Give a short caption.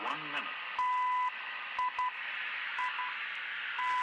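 Shortwave reception from a 1937 Philco 37-640 radio, played through its bare, unmounted speaker.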